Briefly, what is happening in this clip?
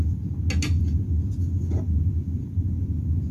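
Metal fork and spoon clinking and scraping against a ceramic plate, a scattering of short separate clinks over a steady low rumble.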